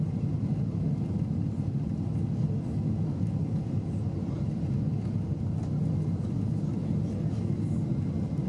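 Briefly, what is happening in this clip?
Steady low rumble of engine and airflow noise inside the cabin of a Boeing 747-8 airliner on its descent, heard from a window seat over the wing.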